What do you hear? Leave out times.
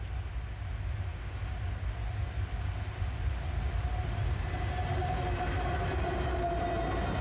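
Diesel-hauled freight train passing close by.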